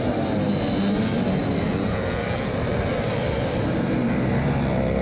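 Several racing mopeds' small 50 cc two-stroke engines buzzing and revving up and down together as they ride past on a muddy track. One bike passes close near the end.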